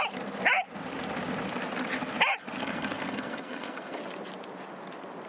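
Welsh corgi barking three times in short, sharp barks. Under the barks an RC car's motor runs with a steady hum that fades out about three and a half seconds in as the car stops.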